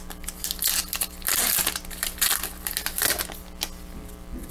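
Foil wrapper of a hockey card pack crinkling in several short bursts as the pack is handled and opened.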